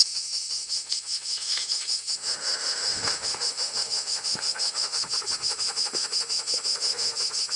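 Insects chirping, a high-pitched steady pulsing of about six pulses a second; the chirping drops in level under half a second in and carries on more quietly.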